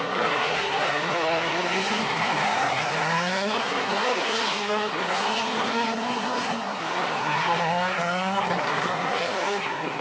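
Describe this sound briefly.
Several Nissan S-chassis drift cars sliding together in a tandem train, their engines revving up and down over one another while their tyres squeal and skid throughout.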